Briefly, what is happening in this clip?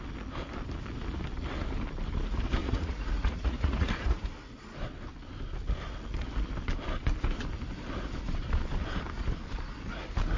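Mountain bike ridden fast down a dirt trail: wind rumbling on the camera microphone, with tyres on loose ground and the bike rattling and clattering over bumps.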